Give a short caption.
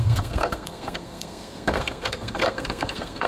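Screws being driven into a plastic radio-cassette case with a hand screwdriver: several spells of rapid clicking and scraping, with knocks from handling the case.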